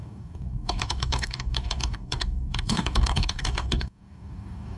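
A quick run of sharp clicks, like typing, for about three seconds, then cut off suddenly.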